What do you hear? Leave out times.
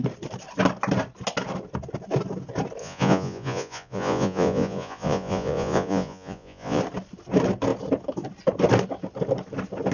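Plastic food containers and lids knocking and clattering against each other and a stainless-steel sink as they are washed by hand under a running tap, in many irregular knocks.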